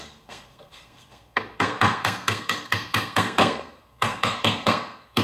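Hammer tapping stainless steel bolts through the holes of a mahogany boat console to seat the steering-helm mount. A few light taps come first, then three quick runs of sharp strikes at about four a second, with brief pauses between the runs.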